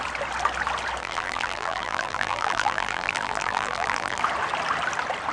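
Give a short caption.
Steady trickling, rushing noise like running water, thick with fine crackles.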